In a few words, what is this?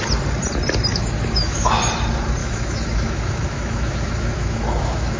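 bird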